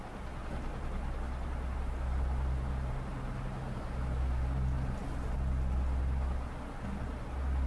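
Steady low hum with a noisy rumble under it, swelling and easing slightly in level, with no speech.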